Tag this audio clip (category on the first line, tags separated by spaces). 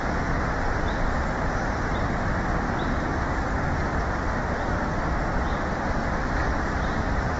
Soundscapes > Nature
raspberry-pi Dendrophone natural-soundscape nature artistic-intervention phenological-recording sound-installation alice-holt-forest data-to-sound weather-data soundscape modified-soundscape field-recording